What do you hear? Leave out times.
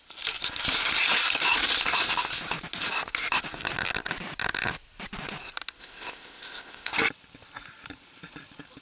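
Rough scraping and crackling noise in bursts.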